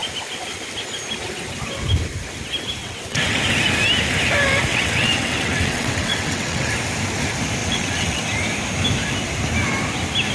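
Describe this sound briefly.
Small birds chirping in short, repeated calls over a steady outdoor hiss.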